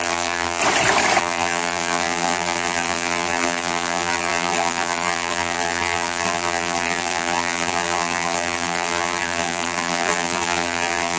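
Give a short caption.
Steady rain falling on a shingle roof and gutter: an even, unbroken hiss.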